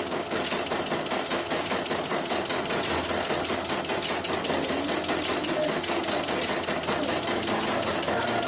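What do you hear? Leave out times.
CNY E900 computerised embroidery machine stitching a design on a test run after repair, its needle going in a fast, steady rhythm as the hoop moves.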